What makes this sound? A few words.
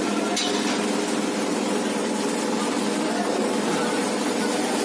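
ambient noise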